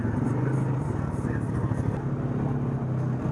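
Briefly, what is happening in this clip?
ATV engine running at a steady, unchanging pitch while driving through shallow river water.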